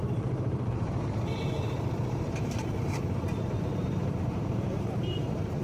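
Steady roadside traffic noise, with a few sharp metal clinks about two and a half seconds in from a ladle against a frying pan.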